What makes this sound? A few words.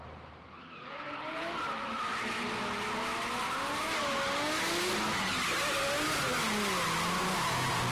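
drift car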